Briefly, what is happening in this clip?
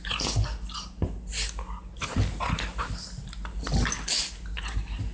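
Two Labrador dogs play-wrestling, growling and barking in short irregular bursts.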